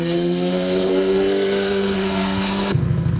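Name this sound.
motorcycle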